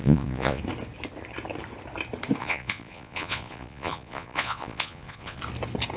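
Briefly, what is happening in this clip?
Close-miked eating: cutlery clicking against plates in many short, sharp clinks, over the chewing and biting of fried chicken and spaghetti.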